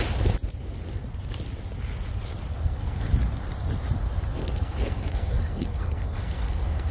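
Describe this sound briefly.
Wind buffeting the microphone and rustling of rough grass under foot.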